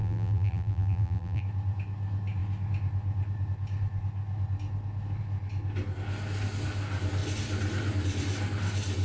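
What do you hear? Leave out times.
1968 Scharpf Elektronica 2920 washing machine running its wash cycle: a steady motor hum with a regular light rattle, which comes from the magnetic clutch with its counterweight freewheel.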